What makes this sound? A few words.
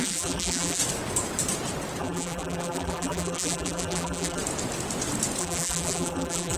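dog claws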